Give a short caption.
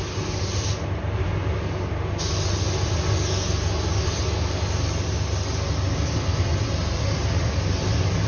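Compressed-air hiss of a gravity-feed spray gun laying down paint, over the steady low rumble of a downdraft paint booth's airflow.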